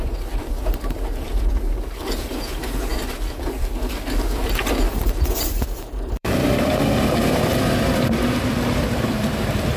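A Jeep's low in-cabin rumble with scattered small clicks as it drives slowly along a rough gravel track. After an abrupt cut comes a steadier, fuller engine sound as a Jeep climbs a steep dirt slope, with one sharp click near the end.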